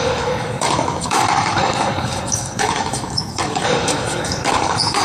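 Frontenis rally: the rubber ball smacking off racket strings, the frontón wall and the concrete floor, about half a dozen sharp cracks at irregular intervals, the loudest about a second in.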